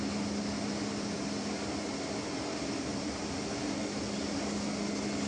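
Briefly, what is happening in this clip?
MTR M-Train electric multiple unit running through a tunnel.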